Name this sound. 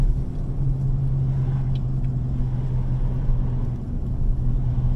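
car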